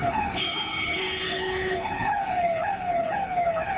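Police vehicle sirens wailing in a quick falling sweep that repeats a little over twice a second. A second, steady tone sounds over it from about half a second to two seconds in.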